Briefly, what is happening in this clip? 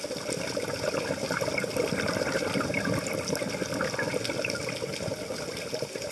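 Underwater ambience picked up by a diver's camera.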